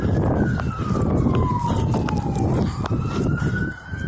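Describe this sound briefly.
Fire apparatus siren wailing.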